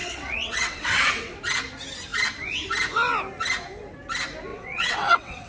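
Parrots squawking: a run of short, harsh calls, about two a second, several sweeping quickly upward in pitch, the loudest about five seconds in.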